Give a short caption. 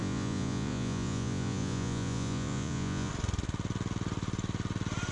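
Homemade garden tractor's engine running steadily under load while plowing snow, its exhaust passing through a homemade muffler.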